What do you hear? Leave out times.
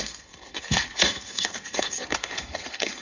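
Unboxing handling noise: a paper sleeve and a white cardboard box rustling and crinkling as they are pulled open, in irregular stretches with scattered sharp clicks.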